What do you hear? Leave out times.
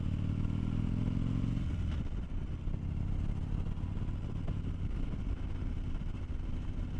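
Harley-Davidson Dyna Fat Bob's Twin Cam V-twin running under way at road speed.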